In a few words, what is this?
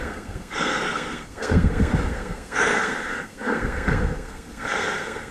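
breathing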